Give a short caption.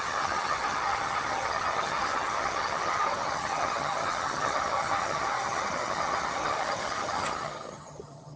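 Electric heat gun blowing hot air steadily onto the plastic wrapped round a glass jar, melting its edges down.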